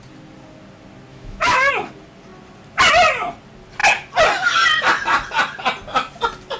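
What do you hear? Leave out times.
Alaskan Malamute puppy yipping and barking while play-fighting, in short high calls that bend in pitch.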